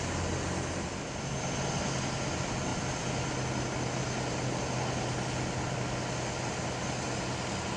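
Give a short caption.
Diesel engine of a Ford Super Duty bucket truck running steadily, powering the hydraulics of its ETI aerial boom as the boom moves.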